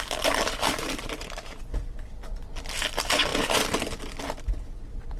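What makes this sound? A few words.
foil wrapper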